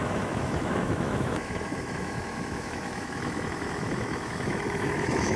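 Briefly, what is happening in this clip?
Komatsu PC50MR-2 midi excavator's diesel engine idling steadily.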